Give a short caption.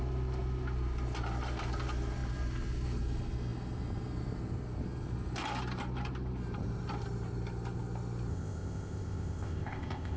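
A Bobcat E20 mini excavator's 13.9 hp diesel engine running steadily while the arm and bucket are worked, with scattered sharp knocks from the digging gear.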